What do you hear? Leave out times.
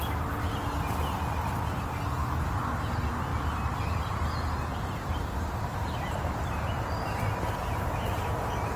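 Outdoor garden ambience: scattered short, faint bird chirps over a steady low rumble.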